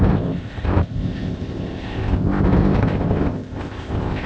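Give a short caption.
Wind buffeting the microphone of a camera moving fast downhill on a ski slope.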